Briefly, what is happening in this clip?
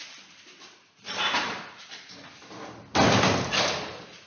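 Doors of a sheet-steel workshop cabinet being opened and shut: several separate metallic knocks.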